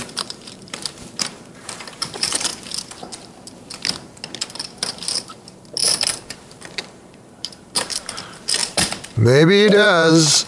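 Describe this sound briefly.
Irregular light clicks and taps, scattered and uneven in spacing.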